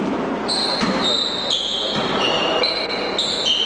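Basketball shoes squeaking on a gym floor in a quick run of short high squeaks at shifting pitches, with a basketball bouncing.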